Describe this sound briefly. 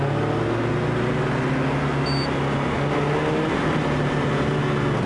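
Vauxhall VX220 engine and sport exhaust heard from inside the cabin, pulling along with the note rising and falling.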